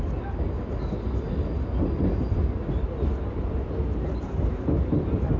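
Mumbai suburban local electric train running along the track, heard from the open doorway of a moving coach: a steady low rumble of wheels on rail.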